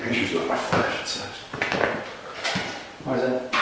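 People talking in a room; speech only, with no machine running.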